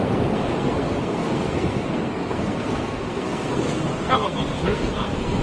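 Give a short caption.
Wind buffeting the microphone over steady sea surf washing against a rocky shore.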